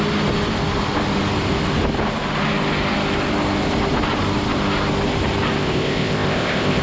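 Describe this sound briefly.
Jet boat's engine running steadily at speed, a constant drone under the rush of wind and water.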